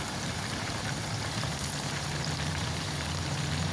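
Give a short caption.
Breaded perch fillets deep-frying in hot oil in a 2-quart cast iron Dutch oven: a steady, even sizzle of bubbling oil.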